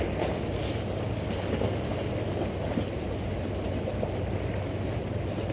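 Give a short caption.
Small waves washing and splashing against jetty rocks, with wind rumbling on the microphone and a few faint clicks.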